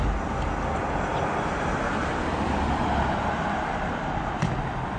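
Steady city-street traffic noise that swells in the middle as a vehicle goes by, with one sharp click near the end.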